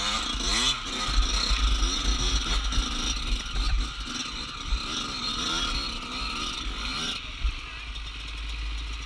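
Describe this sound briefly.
Dirt bike engine revving up and down as it is ridden, with a heavy wind rumble on the microphone.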